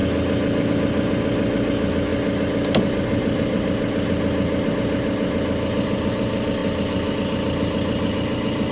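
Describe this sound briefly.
A vehicle's engine idling steadily, heard from inside the cabin.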